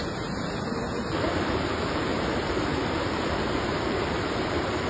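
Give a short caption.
Muddy river in flood after a landslide, rushing steadily as an even noise with no distinct events.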